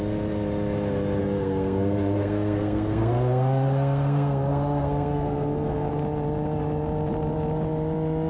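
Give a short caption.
Off-road buggy engine heard from on board while driving through sand dunes.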